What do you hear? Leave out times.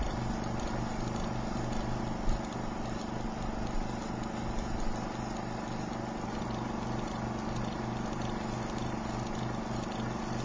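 Film projector running, a steady hum with a fast, even clatter, with louder irregular crackles in two stretches.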